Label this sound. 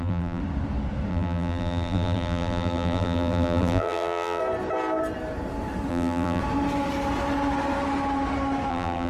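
freight train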